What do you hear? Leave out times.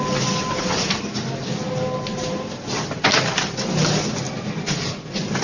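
Paper pages of a paperback textbook being handled and leafed through.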